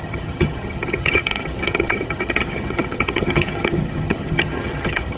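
Footsteps crunching on gritty concrete and debris, a quick irregular run of small clicks and scrapes, with two sharper clicks standing out.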